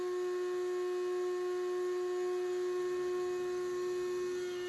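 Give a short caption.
Router in a router table running steadily with no cut being made, a constant high-pitched hum.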